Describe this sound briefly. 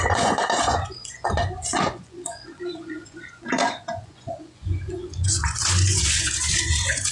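Clear plastic water-filter housing being turned and handled on its cap, with a run of plastic clicks and scraping and water dripping and splashing.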